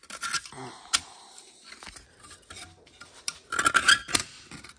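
Metal scraping and clanking as the cut, old wear ring of a Kawasaki STX 900 jet pump is wrenched and pried against the pump housing: the ring is still seized in the housing, which the owner suspects is corrosion. Scattered scrapes and clicks, with a loud burst of scraping and clanking about four seconds in.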